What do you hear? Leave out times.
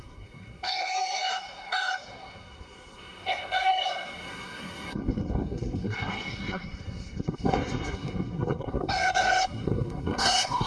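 Horns of Italian electric passenger trains sounding again and again from several trains in turn: short toots and longer blasts, some two-tone, with abrupt cuts between them.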